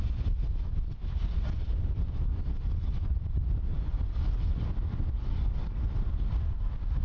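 Wind buffeting the microphone with a steady, heavy low rumble, over a steam locomotive, BR Standard Class 4MT 4-6-0 No. 75014, running slowly into the station.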